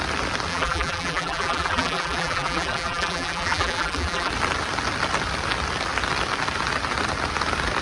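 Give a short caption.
Steady monsoon rain falling, an even hiss that holds without letup.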